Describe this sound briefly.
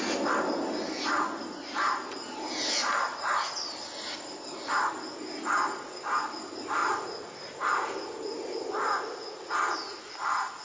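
Laughingthrush (poksay hongkong) calling.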